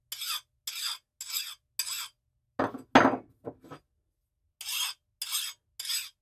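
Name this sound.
file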